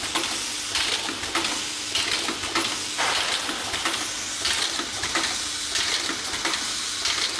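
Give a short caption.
Automatic HDMI connector assembly machine running.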